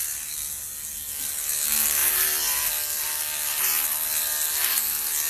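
Electric dog grooming clippers running with a steady hum as they are pushed through a thick, felted mat of hair. The sound grows a little louder about one and a half seconds in.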